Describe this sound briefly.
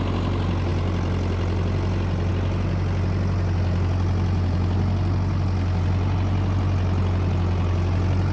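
Same Centurion 75 tractor's diesel engine running steadily close by, a strong low hum that holds even throughout.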